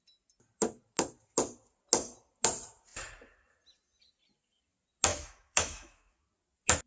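Hammer blows on timber roof framing, a sharp ringing strike about every half second: six in a row, a pause, two more, then four more near the end.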